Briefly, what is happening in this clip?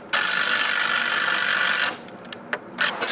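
Cordless drill driving screws into a 2x4 crossmember.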